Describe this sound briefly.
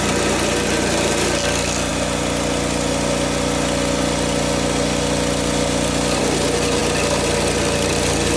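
Old Vermeer stump grinder's engine running steadily.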